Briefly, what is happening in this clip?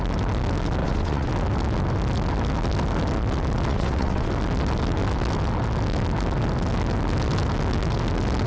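Steady, loud wind rumble on the microphone of a camera mounted on a moving road bicycle, with the hiss of the ride underneath.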